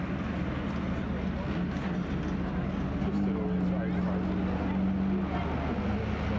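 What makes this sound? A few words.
car engine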